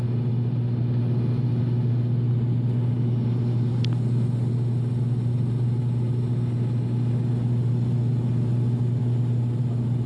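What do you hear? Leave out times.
Cabin drone of an ATR 72-500 turboprop in flight: the propellers' steady low hum over engine and airflow noise.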